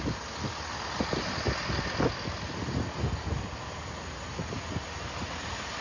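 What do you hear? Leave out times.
A GWR Turbo diesel multiple unit passes close by at speed. Its underfloor diesel engines run with a rising rumble, and its wheels clack sharply over the rail joints in quick irregular runs.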